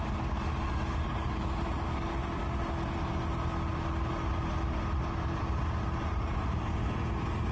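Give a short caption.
CAT 950M wheel loader's diesel engine running under steady load, driving a Larue snowblower attachment whose rotor chews into a snowbank and throws the snow out through the chute. The sound is a steady drone with a constant whine on top.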